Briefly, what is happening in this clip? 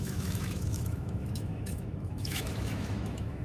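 Handfuls of wet pita saag leaves being moved by hand from a steel bowl into an iron kadai, with water dripping and trickling. A few light knocks of the metal vessels.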